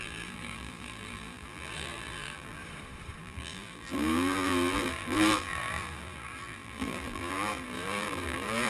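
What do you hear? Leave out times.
Motocross dirt bike engine revving up and easing off again and again as the rider works the throttle around the track, heard from the rider's helmet.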